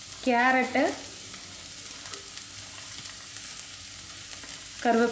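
Diced vegetables and onions sizzling in hot oil in a pressure cooker, a steady sizzle with faint crackles.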